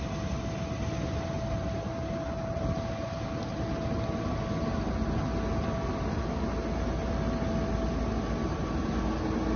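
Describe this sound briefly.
Case IH 2388 Axial Flow combine harvester running under load, cutting and threshing oilseed rape, with a steady mechanical rumble.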